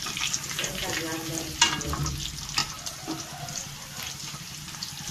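Chicken pakoda pieces deep-frying in hot oil in a steel kadai, sizzling and crackling steadily. A slotted spoon stirs them and knocks sharply against the pan about one and a half seconds in.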